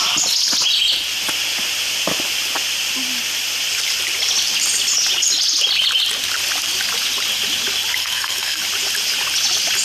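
Water pouring steadily from a fountain spout into a stone basin, a continuous trickling splash. A songbird sings short chirping phrases over it three times, about five seconds apart; these are the loudest sounds.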